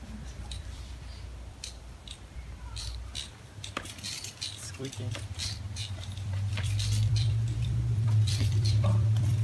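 Light scattered clicks and rustles of a slackline being walked and bounced on during tricks. A low steady rumble grows louder about six seconds in.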